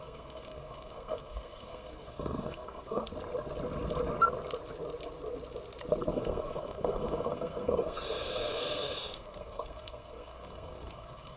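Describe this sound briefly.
Scuba regulator breathing heard through an underwater camera.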